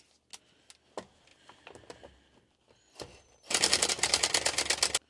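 Light clicks and taps as the air filter housing over the Mitsubishi Minicab's three-cylinder engine is undone. About three and a half seconds in comes a loud, rapid mechanical clicking of about a dozen strokes a second, lasting about a second and a half.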